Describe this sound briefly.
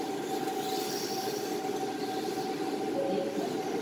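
Steady mechanical hum with a constant tone. Over it come faint high whines that rise and fall as the small electric motors of Mini-Z RC cars speed up and slow down on the track.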